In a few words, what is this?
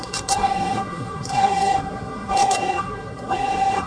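car alarm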